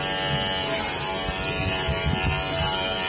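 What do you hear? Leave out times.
Electric hair trimmer buzzing steadily as it trims the hairline at the back of a man's neck.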